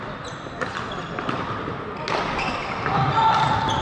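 Sounds of indoor hockey play echoing around a sports hall: sticks knocking the ball and shoes squeaking on the wooden floor, with a brief squeak near the end and voices in the background.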